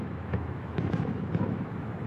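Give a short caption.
Distant aerial fireworks display: a continuous rumble and crackle of bursting shells.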